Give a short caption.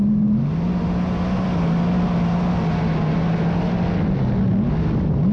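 Chevrolet V8 of a dirt modified race car running hard, heard from onboard, its pitch dipping and climbing back several times as the throttle is lifted and reapplied through the turns.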